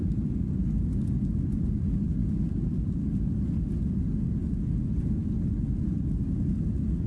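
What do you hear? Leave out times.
Boeing 737 airliner's jet engines running as the plane moves on the ground, heard from inside the cabin as a loud, steady low rumble.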